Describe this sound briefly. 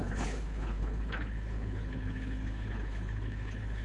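New Holland mini excavator's diesel engine running steadily under hydraulic load as the arm and bucket dig out a beaver dam.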